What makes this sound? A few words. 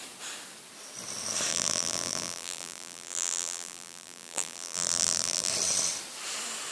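snoring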